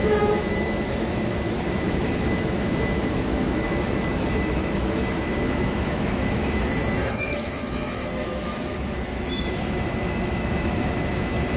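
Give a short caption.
Chu-Kuang express passenger train of orange-and-cream coaches rolling slowly along the platform and braking to a stop.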